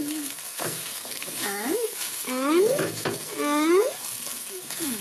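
Egg fried rice sizzling in a steel wok while a wooden spatula stirs and scrapes through it, tapping the pan now and then. Several short rising pitched sounds come over the frying, about a second apart.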